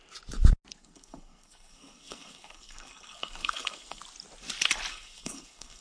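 A single thump about half a second in, then water sloshing and trickling with scattered clicks and rustles as a mesh yabby trap is dragged and lifted out of shallow dam water.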